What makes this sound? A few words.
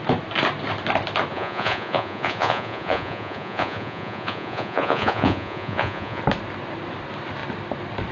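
plastic bag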